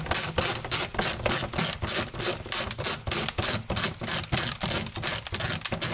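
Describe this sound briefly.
Hand ratchet with an extension and a T30 Torx bit clicking as it backs out the screws of a car's plastic under-tray oil-access door.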